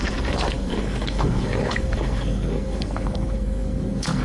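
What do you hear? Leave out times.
Giraffe chewing: faint, irregular crunching and small clicks.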